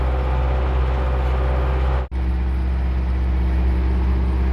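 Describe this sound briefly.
Zetor 8011 tractor's diesel engine running steadily under load while pulling a ring roller across a field, heard from inside the cab as a loud, even low drone.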